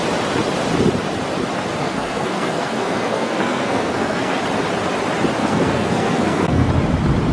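Waterfall pouring close by: a loud, steady rush of falling water and spray. A deeper rumble comes in near the end.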